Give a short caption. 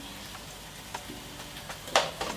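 Minced beef frying in a wok with butter: a steady sizzle, with a few sharp taps of a utensil against the pan.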